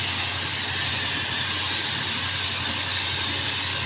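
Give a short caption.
Compressed-air paint spray gun hissing steadily as paint is sprayed onto a door, over a steady low hum.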